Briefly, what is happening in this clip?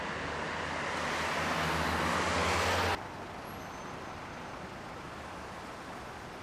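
Street traffic with a trolleybus pulling up close by.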